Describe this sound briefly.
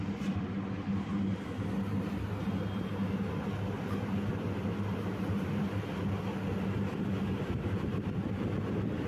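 Steady mechanical hum of several low tones under an even rushing noise, unchanging throughout.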